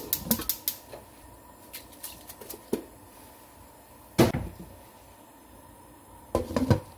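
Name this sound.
stove igniter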